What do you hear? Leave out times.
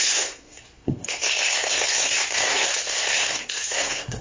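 Crinkly plastic wrapping being torn off a toy surprise ball by hand. Light rustles and handling clicks come first.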